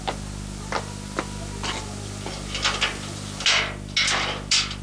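Corrugated sheet-metal door being unlatched and opened. A few light clicks come first, then a run of louder metallic rattles and clanks in the second half.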